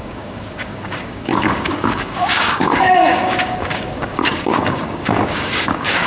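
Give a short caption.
Tennis rally on a clay court.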